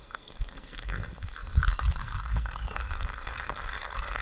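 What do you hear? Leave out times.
Coffee poured from an aluminium stovetop moka pot into a wooden cup.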